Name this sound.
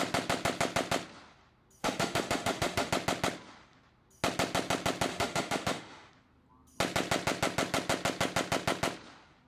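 machine gun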